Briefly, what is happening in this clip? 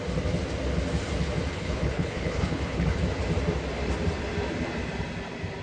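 Iron ore train's wagons rolling past on the rails: a steady wheel rumble with a few sharp clanks and knocks from the wagons.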